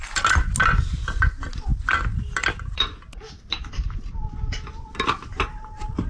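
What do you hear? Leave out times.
Rough stones and concrete hollow blocks clattering and knocking as they are handled and laid in a block wall.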